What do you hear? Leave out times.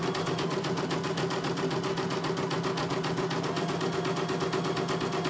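CNY E900 computerized embroidery machine stitching a design: a fast, steady needle clatter over a constant motor hum.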